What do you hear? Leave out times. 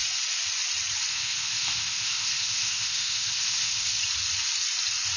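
Yogurt-marinated chicken pieces sizzling steadily as they shallow-fry in hot refined oil in a nonstick frying pan.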